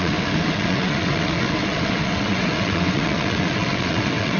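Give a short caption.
Steady mechanical hum of a small motor running.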